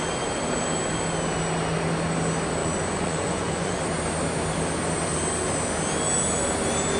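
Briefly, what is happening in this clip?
Small electric radio-control plane's motor and propeller whining in flight.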